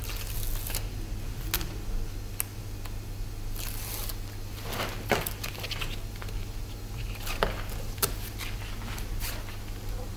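Sailcloth and a webbing strap being handled and pressed down onto adhesive tape: crinkling rustles, short tearing sounds and scattered sharp clicks, over a steady low hum.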